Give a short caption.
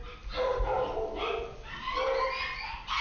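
Scottish Terrier puppies yipping and whimpering: a steady run of short, high-pitched calls, one after another.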